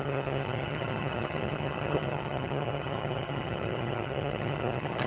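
A steady engine-like hum with faint voices, broken by two sharp clicks, about two and five seconds in.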